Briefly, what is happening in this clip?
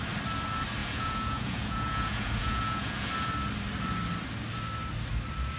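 Diesel engines of dump trucks and a crawler bulldozer running.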